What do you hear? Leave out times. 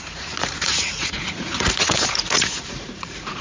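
Paper sticker books and sticker sheets rustling and crinkling as they are handled and shuffled, with irregular light crackles and taps.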